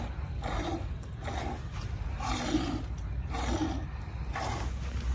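Hand-milking of a DDP goat: streams of milk squirted from the teat into a steel pot, each squirt hitting the frothy milk already in it, in a steady rhythm of about one to two squirts a second.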